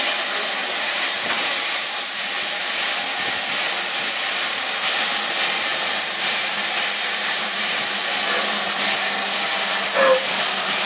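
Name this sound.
steam locomotive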